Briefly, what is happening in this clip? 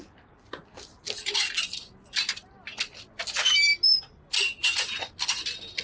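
Metal chain-link gate and its latch being worked open and shut: a series of clanks and rattles.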